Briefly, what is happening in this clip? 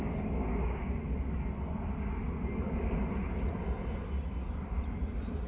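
Steady low rumble of distant jet airliner engines across the airfield.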